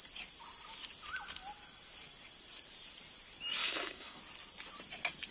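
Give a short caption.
Steady chirring of insects in two unbroken high-pitched bands, with a few soft knocks and rustles of someone moving about among wooden logs.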